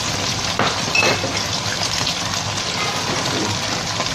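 Sautéed onions, garlic and ginger with freshly added sauces sizzling steadily in oil in a hot wok, with a couple of sharp clicks about half a second in.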